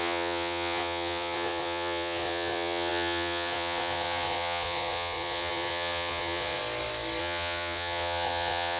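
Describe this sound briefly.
Electric dog grooming clippers running with a steady hum as they shave a dog's coat.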